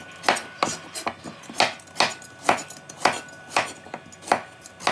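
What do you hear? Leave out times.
Kitchen knife chopping carrots on a wooden cutting board.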